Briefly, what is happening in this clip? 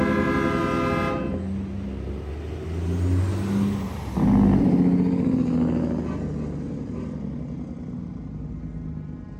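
Heavy truck diesel engines rumbling and revving.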